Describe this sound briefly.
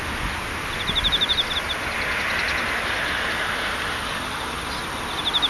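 Insects chirping.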